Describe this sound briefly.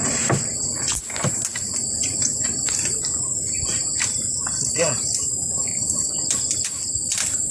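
Steady high-pitched chirring of insects, with scattered sharp clicks, knocks and rustles from a fishing net and fish being handled in a wooden boat.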